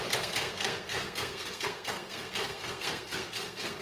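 Rapid, even series of sharp knocks, about six a second, starting suddenly.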